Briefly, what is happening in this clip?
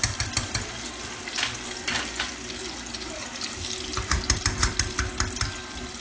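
Chicken wings sizzling in hot oil in a Fry Daddy electric deep fryer, the bubbling slowed now that the batch is cooked through.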